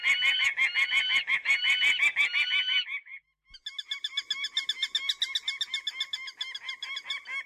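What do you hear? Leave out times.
Peregrine falcon calling.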